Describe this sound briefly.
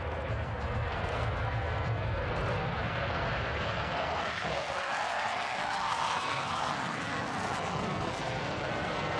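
Loud, continuous jet-engine noise from F/A-18 Hornet fighters taking off and climbing out.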